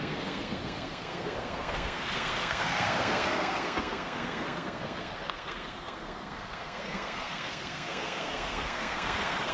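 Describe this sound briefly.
Sea waves washing onto a pebble shore.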